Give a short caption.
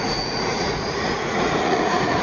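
Twin Kingtech K210 gas turbines of a giant-scale RC F-14 Tomcat running as it taxis.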